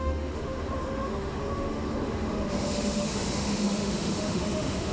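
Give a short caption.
Kobe Electric Railway electric train: a steady low rumble.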